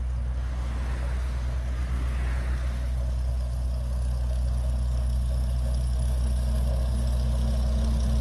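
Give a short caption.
Diesel shunting locomotive hauling a train of hopper wagons, its engine running with a steady low drone that grows louder as it approaches.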